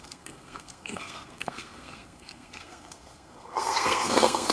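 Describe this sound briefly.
Close-miked eating sounds: a person chewing and biting food, with small crunches and wet mouth clicks.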